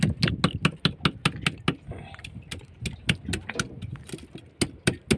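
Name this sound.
knife chopping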